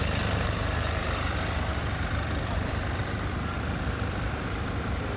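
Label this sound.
tractor engine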